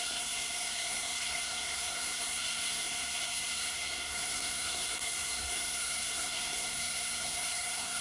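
DJI Avata 2 FPV drone hovering close by, its propellers giving a steady high-pitched whine that wavers slightly in pitch about eight seconds in. A single sharp click sounds a little past halfway.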